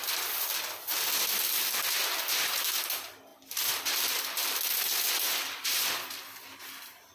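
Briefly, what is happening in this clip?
Marker pen scratching and butter paper rustling under the artist's hands as he inks a design.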